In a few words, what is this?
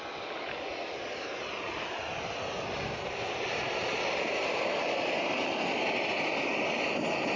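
gas stove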